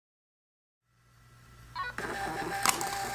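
Seiko Instruments portable thermal printer printing a report, its print head and paper-feed motor running steadily. It starts about a second in and gets louder about two seconds in, with a sharp click near the end.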